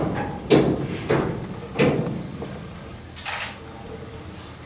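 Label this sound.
knocks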